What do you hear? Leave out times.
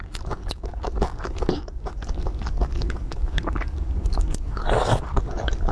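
Close-miked chewing of noodle soup, wet mouth clicks throughout, broken by several short, loud slurps as noodles are sucked in.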